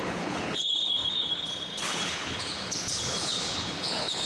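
Basketball bouncing on a wooden indoor court over steady hall noise. A high, steady tone sounds about a second in and lasts just over a second, and shorter high tones come again near the end.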